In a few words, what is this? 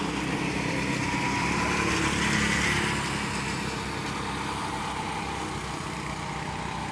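go-kart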